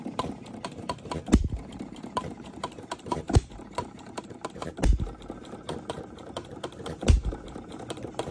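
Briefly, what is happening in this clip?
Jacobson Bullseye model hit-and-miss engine running.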